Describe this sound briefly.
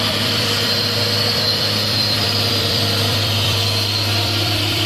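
Diesel engines of heavy loaded cargo trucks running steadily at low speed as they crawl past one after another, with a constant deep hum.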